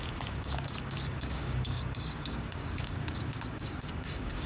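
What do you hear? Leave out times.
Chopsticks clicking and tapping against a ceramic bowl while egg-and-flour batter is scraped out and poured over chopped vegetables.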